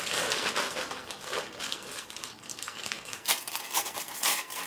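Plastic poly mailer bag crinkling and rustling as it is handled and pulled open, with a few sharper crackles in the second half.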